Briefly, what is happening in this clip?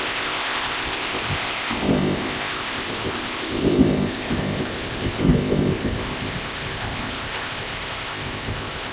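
Steady rain with rolling thunder.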